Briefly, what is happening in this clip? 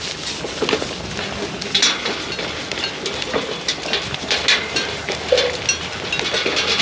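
Goats feeding side by side at a metal fence-line feeder: continuous crunching and rattling of pelleted feed, with irregular sharp knocks and clanks against the feeder's steel rails and wire panel.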